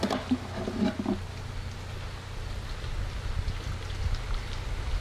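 Steady rain falling, an even hiss with scattered drop ticks. In the first second or so a quick run of clinks with short metallic rings comes as a metal tool is picked up from the wooden bench. A low rumble builds through the second half.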